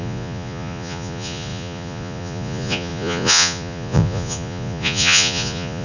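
Plastic clicks and taps from a squeeze bottle of chocolate syrup being capped and set down on the table. The loudest, sharpest click comes about halfway, followed by a dull knock, a quick cluster of clicks a second later, and one last click near the end.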